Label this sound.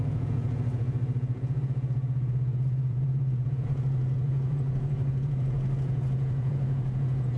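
car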